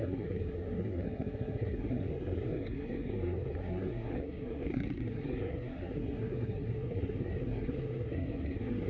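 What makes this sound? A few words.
ATV engine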